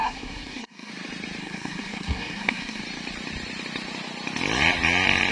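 Men's voices calling out while heaving heavy logs up onto a truck, over a steady engine hum. The sound drops out for an instant about half a second in.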